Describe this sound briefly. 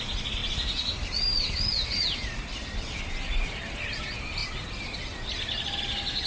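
Birdsong.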